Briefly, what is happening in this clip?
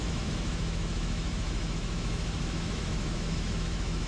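Helicopter in flight: steady, loud rotor and turbine engine noise with a low drone underneath and a faint high whine on top.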